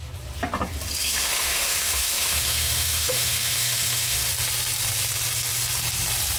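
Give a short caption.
Boiled beef chunks and garlic sizzling steadily as they fry in oil in a pan.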